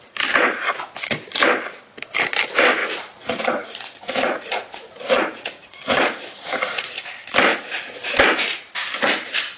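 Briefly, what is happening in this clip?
Kitchen knife chopping a fresh bell pepper on a wooden cutting board.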